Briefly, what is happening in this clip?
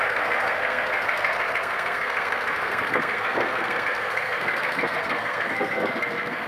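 GM G22W diesel locomotive running loud under power as it pulls a passenger train away.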